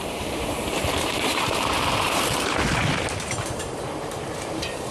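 A mountain bike coming fast down a rocky dirt trail and passing close by: tyres rolling over dirt and grit, growing louder, then falling away suddenly about three seconds in as the bike goes past.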